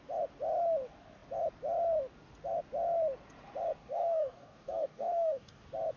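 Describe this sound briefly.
Spotted dove giving its repeated 'gù' bowing display coo: a long string of short, low hooting notes in quick succession.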